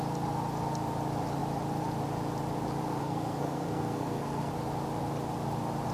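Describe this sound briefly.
A boat motor running at a steady low hum.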